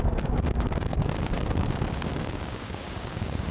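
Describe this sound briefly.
Corvette Z06's V8 engine running hard under heavy wind rush on an outside-mounted camera during an autocross run.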